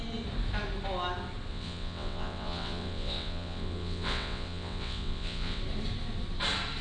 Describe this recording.
In the lobby of the train station